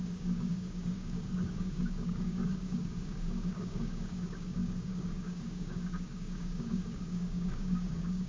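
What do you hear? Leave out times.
Ford F-150 pickup with a 5.0 L V8 driving off-road over sand, heard from a camera mounted under the truck: a loud, steady rumble of tyres, drivetrain and engine, with a knock now and then.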